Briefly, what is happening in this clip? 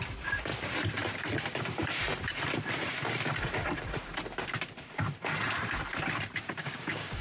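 Custom murphy bed being pushed up and stowed by hand in a camper van: scattered knocks, clunks and rattles of the bed frame and fittings with fabric rustling, as the weight of the bed is held off to set its pins.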